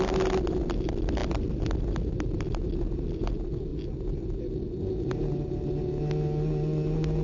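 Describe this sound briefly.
Car engine heard from inside the cabin, pulling hard with its pitch climbing slowly.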